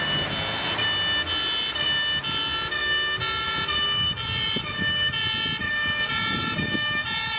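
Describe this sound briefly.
Dutch fire engine's two-tone siren alternating rapidly between a high and a low note.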